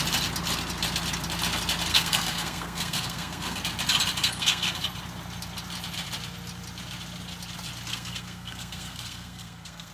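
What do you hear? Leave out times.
GMC 4104 bus's Detroit Diesel two-stroke engine running as the bus pulls away.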